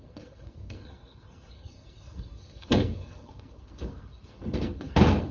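Several irregular dull thumps with a rustle to them, the first sharp one about halfway through and the loudest near the end, over faint chirping of birds.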